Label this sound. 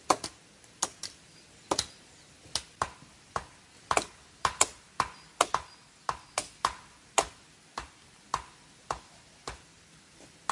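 wood chopping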